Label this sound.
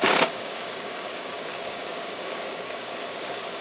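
teletype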